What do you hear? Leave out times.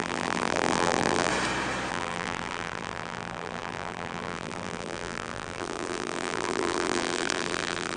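Road traffic passing.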